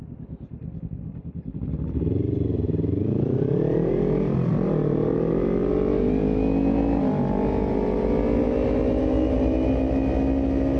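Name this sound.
motorcycle engine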